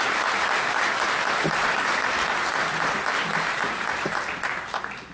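Audience applauding, with individual sharp claps standing out from the general clapping. It dies down in the last second, then cuts off abruptly.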